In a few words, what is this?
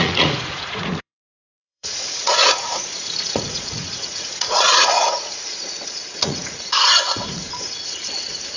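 frying oil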